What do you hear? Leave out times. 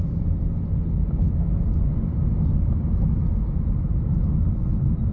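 Road and engine noise inside the cabin of a 2021 Honda HR-V Sport AWD on the move, a dense low rumble.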